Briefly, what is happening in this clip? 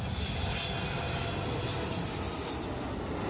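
Boeing 777 jetliner on final approach with landing gear down, passing low overhead: a loud, steady rush of jet engine noise with a faint whine over it.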